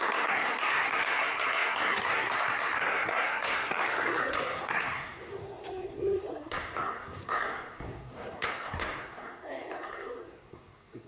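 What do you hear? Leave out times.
Table tennis ball clicking off bats and table in quick strikes.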